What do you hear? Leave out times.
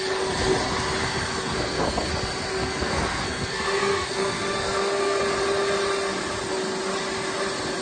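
Handheld leaf blower blowing debris out of a snowmobile's engine compartment.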